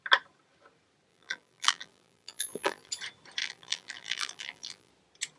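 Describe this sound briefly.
Hand wrench working the treadmill motor's mounting nut and bolt.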